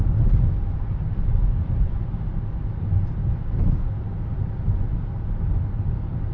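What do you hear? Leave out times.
Car road noise at interstate speed: a steady tyre-and-wind rumble, heaviest in the low end.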